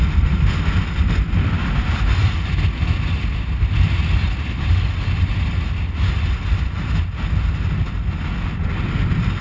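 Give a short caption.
Wind buffeting the microphone: a steady low rumble that swells and eases in gusts.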